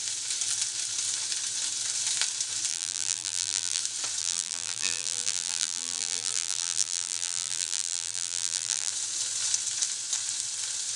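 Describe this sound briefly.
Konjac cubes dry-frying in a stainless steel saucepan over a gas flame, sizzling steadily as their water cooks off.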